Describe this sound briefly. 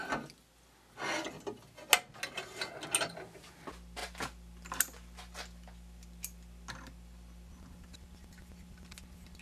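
Benchtop drill press drilling a hole in an aluminium part.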